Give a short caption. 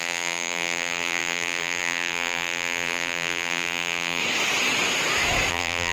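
Waterfall: a steady rush of water falling into a rocky pool, strongest in the hiss range.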